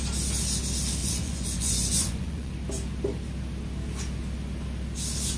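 Whiteboard marker squeaking and scratching faintly across the board as a word is written: a run of strokes, a pause with a couple of short strokes, then more strokes near the end.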